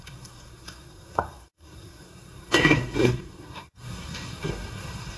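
Clinks and clatter of utensil and lid against a Le Creuset enamelled cast-iron pot: light taps and a short ring, then a louder double clatter about three seconds in, then a faint steady simmer.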